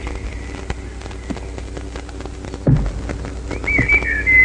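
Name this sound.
whistling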